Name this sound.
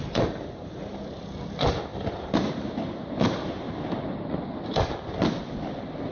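fireworks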